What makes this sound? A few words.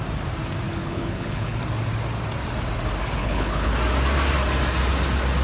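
truck engine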